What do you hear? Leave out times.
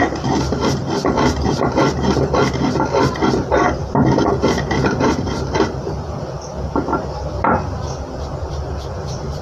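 Fried spices being ground by hand on a sil-batta: the stone roller scraped and knocked back and forth over the stone slab in a quick run of rasping strokes, ending with one sharp knock.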